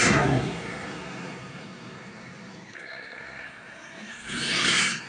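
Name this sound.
traffic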